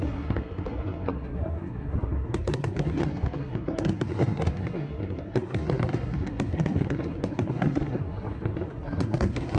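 Fireworks display: aerial shells bursting in quick succession, a continuous booming rumble overlaid with many sharp cracks, thickest about two and a half seconds in and again near the end.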